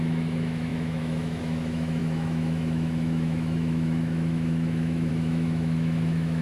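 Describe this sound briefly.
Caterpillar 3406E inline-six diesel of a Peterbilt 379 pulling steadily under load, heard from inside the cab.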